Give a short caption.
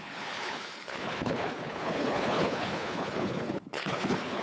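Controlled rock-slope blasts set off with ammonium nitrate–fuel oil charges, several in succession.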